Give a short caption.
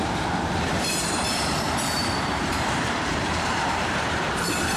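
Freight cars of a Norfolk Southern train rolling slowly past: a steady rumble and rattle of steel wheels on rail.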